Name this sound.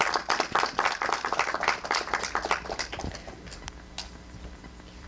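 applause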